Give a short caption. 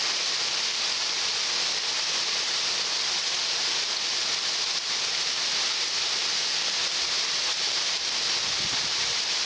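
Heavy thunderstorm rain pouring down steadily, an even, dense hiss that holds at one level throughout.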